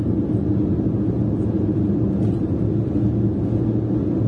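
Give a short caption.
A car being driven at a steady pace, with a constant low engine and road rumble.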